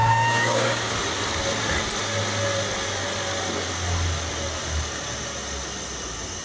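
2016 Audi S4's supercharged 3.0-litre V6, stage 1 tuned, recorded from under the engine: the high supercharger whine is still rising as it begins, then it drops away within the first second. After that the engine sound and a fainter whine falling in pitch die down steadily as the revs fall.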